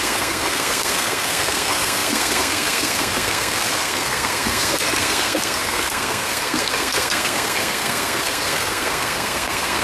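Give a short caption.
Steady hiss of rain falling on the ground and surfaces.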